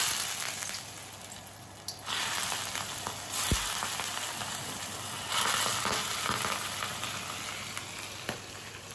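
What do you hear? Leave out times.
Hot sauce poured from a wok over fish in a hot electric roasting tray, sizzling loudly and swelling in several surges as more liquid hits the pan.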